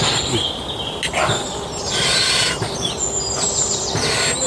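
Two sharp clicks of chopsticks against a plate about a second apart near the start, over outdoor ambience, with a bird chirping quickly about three seconds in.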